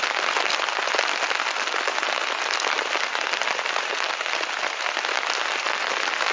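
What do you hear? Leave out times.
Rain falling.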